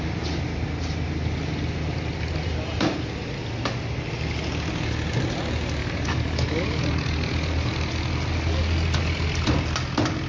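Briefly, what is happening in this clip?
Meat cleaver chopping fish on a wooden block.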